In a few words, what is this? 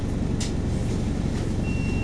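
bus engine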